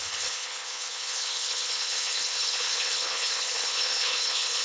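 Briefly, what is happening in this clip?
Makita belt sander running while a steel chisel held in a wooden jig is ground against the sanding belt: a steady, high grinding hiss with a steady hum under it.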